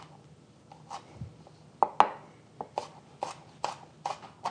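Kitchen knife chopping garlic cloves on a wooden cutting board: a few scattered knife taps, then steady chopping strikes about three a second from about two seconds in.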